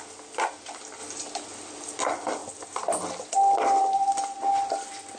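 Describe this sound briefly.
Hands mixing pieces of marinated pork in a plastic food tub: irregular wet squishes and light knocks and clicks of the tub. A faint steady hum comes and goes in the background.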